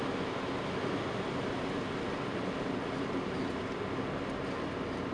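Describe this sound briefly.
Car cabin noise while driving at a steady speed: a constant engine hum under tyre and road noise on wet asphalt.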